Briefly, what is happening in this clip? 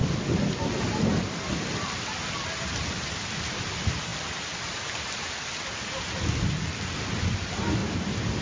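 Steady rain falling on stone paving and leaves, an even hiss throughout.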